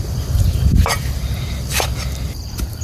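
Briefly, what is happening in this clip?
Cleaver chopping raw pork on a round wooden chopping block, mincing the meat.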